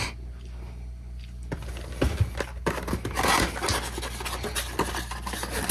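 A cardboard trading-card box being opened by hand, with scraping, tearing and crinkling of cardboard and pack wrappers. The handling sounds come as a string of short noises starting about one and a half seconds in.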